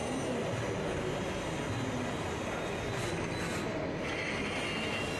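Ace Jobber XL CNC lathe running with its 6-inch chuck spinning and no cutting: a steady mechanical whir of the spindle drive with a few thin whining tones. The sound shifts about three and a half seconds in.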